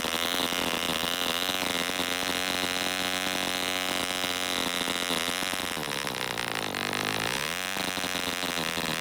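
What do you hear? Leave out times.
Allen Mercury AM 10 1 cc model diesel engine running steadily, rich and slow, swinging an 8x4 propeller on its first run.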